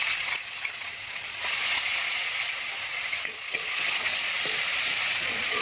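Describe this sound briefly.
Ginger-garlic paste sizzling and crackling in hot frying oil in a large wide pan, stirred with a ladle.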